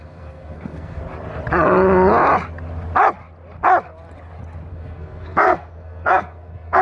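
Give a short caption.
Rottweiler barking in short, sharp barks, mostly in pairs, about a dozen in all.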